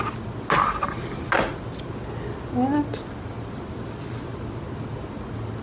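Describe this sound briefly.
Paint-loaded toothbrush bristles flicked with a thumb to spatter paint.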